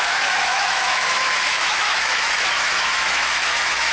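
Studio audience applauding steadily, welcoming a singer onto the stage.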